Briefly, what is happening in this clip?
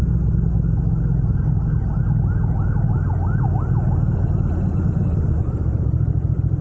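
Yamaha MT-07's parallel-twin engine and exhaust running at low revs as the motorcycle creeps through slow traffic.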